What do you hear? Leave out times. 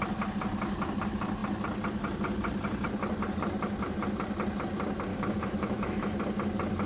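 Mercedes-Benz Atego 2628 truck's diesel engine idling steadily.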